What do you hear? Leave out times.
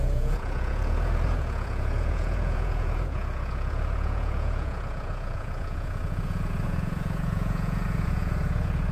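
Backhoe loader's diesel engine running loud and changing pitch as it revs up and eases off while the machine works.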